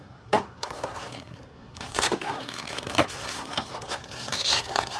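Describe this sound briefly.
Retail box packaging being opened by hand.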